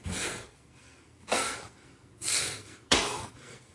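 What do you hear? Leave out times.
A man breathing hard and fast from exertion during kettlebell swings, goblet squats and burpees.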